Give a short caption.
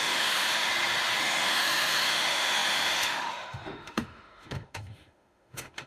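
Hot-air blower running steadily over a cracked phone screen to soften its adhesive.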